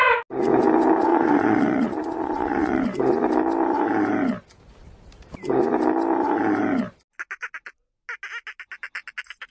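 A dromedary camel calling in long, loud, falling groans, two runs of them with a short pause between. It comes after the last moment of an elephant's trumpeting call, and near the end a quick series of short high-pitched calls follows.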